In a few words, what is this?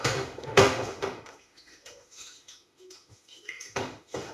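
running water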